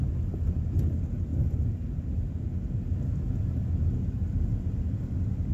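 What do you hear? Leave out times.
Low, steady rumble of a moving car heard from inside the cabin: engine and road noise.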